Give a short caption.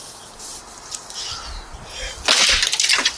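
Restored 1920s Kelly Axe and Tool Co. bush axe (brush hook) chopping into the stem of a sapling.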